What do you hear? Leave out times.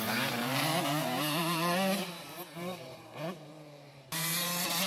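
KTM 85 SX two-stroke motocross bike engine revving hard, its pitch rising and falling over and over as the throttle opens and closes.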